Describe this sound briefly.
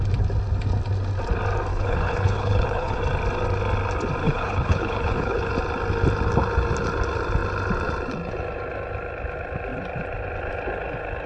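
Underwater recording of a boat engine's steady drone carried through the water, changing in tone a couple of times.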